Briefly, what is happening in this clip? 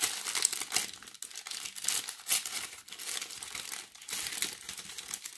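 Brown kraft paper crinkling faintly as a small wrapped packet is opened by hand: a steady run of small crackles.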